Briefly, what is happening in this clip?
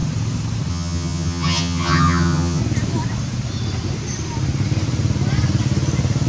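Steady low rumble of outdoor background noise, like a running engine, under indistinct voices.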